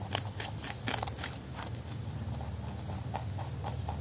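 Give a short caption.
Rabbits chewing raw carrot.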